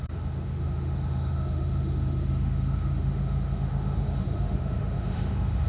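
Low, steady rumble of a train, with faint steady tones above it.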